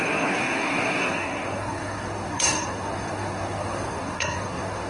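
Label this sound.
steel nuts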